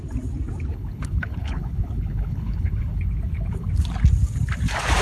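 A cast net thrown out over a river lands on the water with a brief splash about five seconds in, its weighted edge spattering across the surface. Faint rustles from the net being handled and a low wind rumble come before it.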